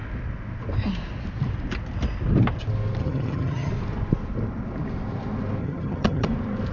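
A boat's motor running with a steady low hum that grows stronger about three seconds in, with wind buffeting the microphone. A few sharp knocks come from the red drum being handled on the boat.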